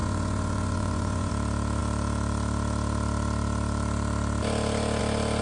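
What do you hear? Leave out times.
Small engine-driven water pump running steadily, draining a pool, its sound shifting abruptly several times.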